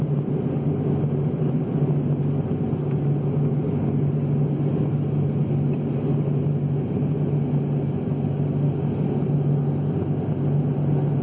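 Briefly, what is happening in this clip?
Steady drone inside an airliner cabin on the ground: the jet engines and air systems running evenly, with a strong low hum.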